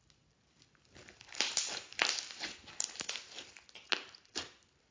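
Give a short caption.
Slime studded with foam beads being squished and stretched by hand: irregular bursts of crackly clicks and pops, coming in clusters with quiet gaps between them.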